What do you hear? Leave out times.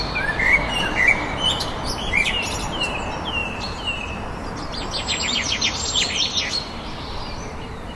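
Several songbirds singing at once in spring woodland, a mix of chirps, short falling whistled notes and fast trills, over a steady background hiss.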